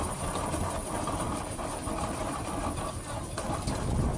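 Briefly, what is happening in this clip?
1918 Nichols & Shepard steam traction engine running under steam, with a regular exhaust beat and a steady steam hiss.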